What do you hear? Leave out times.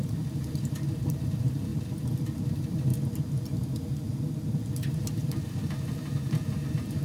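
Wood fire burning in a small camp wood stove: a steady low rumble with a few sparse crackles.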